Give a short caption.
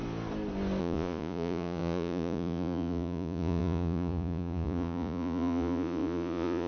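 Mustang race car's V8 engine heard from inside the cockpit at racing speed. The revs fall and rise repeatedly with breaks at the gear changes as the car brakes into corners and accelerates out of them.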